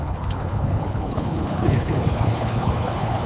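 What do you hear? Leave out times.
Heavy vehicle engines and traffic running steadily.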